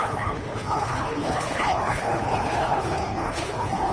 Colegio Pinillos, Bolívar, Colombia - Pinillos
Students prepare for finishing their day at the courtyard of old-time Colegio Pinillos